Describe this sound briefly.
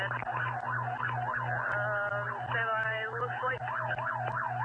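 Police car siren yelping, heard over a pursuing deputy's radio transmission.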